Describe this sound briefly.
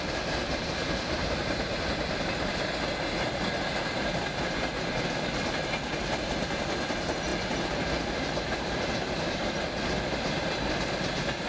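Long freight train of open wagons rolling steadily past over a girder bridge, with a continuous rumble and clickety-clack of wheels over the rails.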